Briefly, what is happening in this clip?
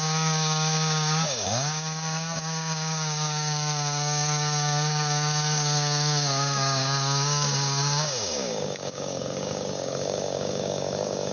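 Two-stroke chainsaw running hard and cutting wood. Its engine pitch sags again and again as the chain bites into the cut and rises back as the throttle is held open.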